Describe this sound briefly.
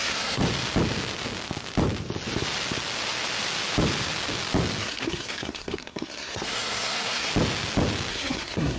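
A 100-shot compound fireworks cake firing in quick succession.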